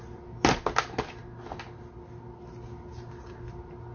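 Clear plastic stamp-set cases clacking as they are handled and set down: a few sharp clicks close together about a second in, over a low steady hum.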